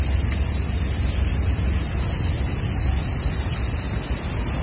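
Steady outdoor noise with no distinct events: an even high hiss over a low rumble, like wind on a phone microphone.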